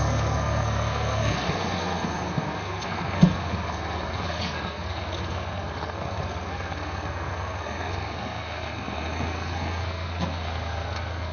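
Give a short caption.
Eicher 5660 tractor's diesel engine running steadily while pulling a fully loaded sugarcane trolley.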